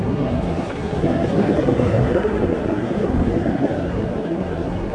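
Ocean surf washing steadily, with wind on the microphone.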